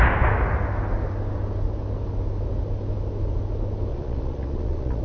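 The rushing tail of a high-voltage circuit breaker's operation, fading away over about a second and a half. Under it runs a steady low hum.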